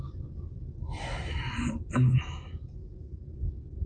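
A person's breathy sound: a noisy exhale or sniff lasting about a second, followed by a short low throat sound, over a faint steady low rumble.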